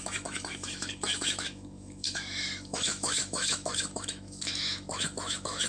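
A person whispering close to the microphone in quick, breathy bursts with mouth clicks, over a steady low electrical hum.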